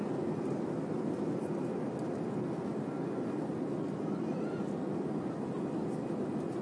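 Airliner cabin noise during the takeoff roll: the engines at takeoff power and the plane rolling fast along the runway, a loud, steady, even rumble.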